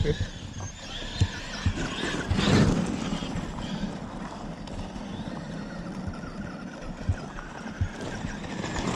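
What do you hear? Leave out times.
Electric radio-controlled trucks (a Traxxas Maxx and a Traxxas Slash) driving hard, their motors whining and rising and falling in pitch as they speed up and slow down, over tyre noise on grass and gravel.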